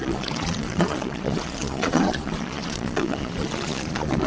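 Kayak paddling through floodwater: the paddle blades dip and splash, with irregular small splashes and knocks over a steady low rumble.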